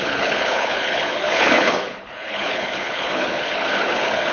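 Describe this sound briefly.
1/16-scale four-wheel-drive RC drift car (SG216 Pro) with a brushless motor whining as it drifts on a tile floor, its hard drift tyres scrubbing.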